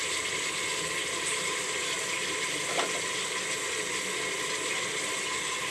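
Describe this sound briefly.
Chopped tomatoes and onions sizzling in hot oil in a pressure cooker, a steady wet hiss.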